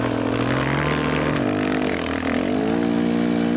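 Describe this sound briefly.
Dirt bike engines running along a rough track, the pitch climbing and falling as the throttle is opened and closed.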